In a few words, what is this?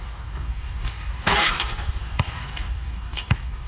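basketball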